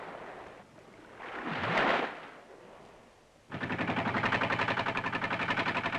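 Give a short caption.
Sea surf washing in slow swells, with one sharper, louder surge.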